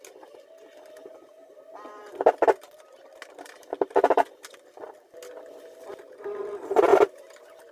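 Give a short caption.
Hands working at the wiring compartment of a mini-split indoor unit: scattered small clicks and rustles.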